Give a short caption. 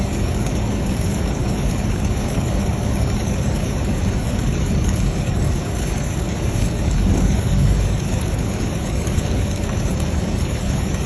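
Vehicle driving on a rain-soaked highway, heard from inside the cabin.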